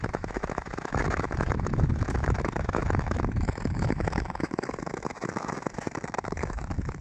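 Nordic skate blades gliding and scraping over snow-covered lake ice, a dense crackling hiss.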